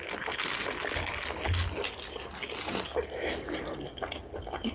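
A person chewing food close to the microphone: soft, irregular crunches and wet mouth clicks.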